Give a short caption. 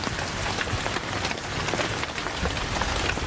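Steady rain pattering: a dense hiss made of countless small drop-ticks.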